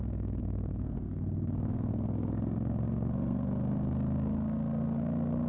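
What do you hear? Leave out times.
Triumph Scrambler 1200 XC's parallel-twin engine under the rider. It holds a steady note.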